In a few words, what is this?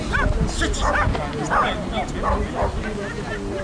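dog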